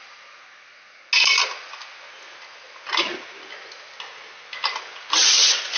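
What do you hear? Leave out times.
Socket ratchet clicking in several short bursts as the cylinder head bolts of a Honda GX390 are snugged down by hand, just barely tight ahead of torquing.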